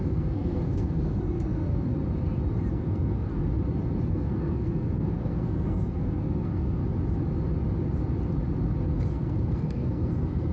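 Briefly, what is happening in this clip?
Steady low cabin noise inside an Airbus A321neo airliner on descent: airflow around the fuselage and its Pratt & Whitney PW1100G geared turbofan engines, even throughout.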